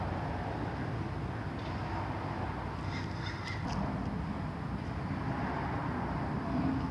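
Steady low rumbling background noise with a few faint, light clicks about two and a half to three and a half seconds in.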